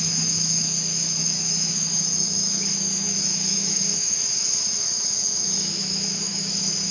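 Steady chorus of insects, a continuous high-pitched drone of crickets or similar insects from the creek-side vegetation. Beneath it runs a low steady hum that cuts out about halfway through, returns for a couple of seconds and stops again shortly before the end.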